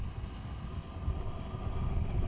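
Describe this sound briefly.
Motorcycle engine running steadily under way, with wind rushing over the helmet-mounted microphone.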